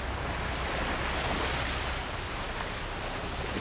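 Steady wash of small waves breaking on a sandy beach, with wind rumbling on the microphone.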